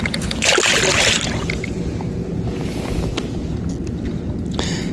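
A largemouth bass splashing once as it is dropped back into the water beside the boat, about a second in, with a few small clicks just before it.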